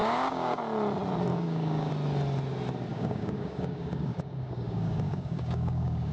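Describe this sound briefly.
Jeep Cherokee XJ engine breathing through an APN header, high-flow cat and MagnaFlow Magnapack muffler.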